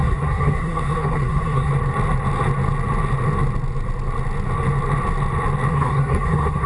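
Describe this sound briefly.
Steady wind and road rush buffeting a handlebar-mounted GoPro on a road bike rolling at speed, with a constant low hum underneath and no break or change.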